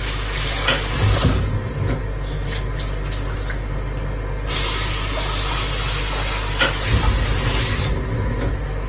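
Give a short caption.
Kitchen tap running water into the sink, coming and going in stretches as the flow is changed.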